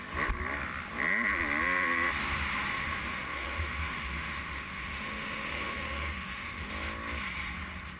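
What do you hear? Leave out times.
Dirt bike engine revving hard while being ridden around a motocross track, its pitch rising and falling again and again.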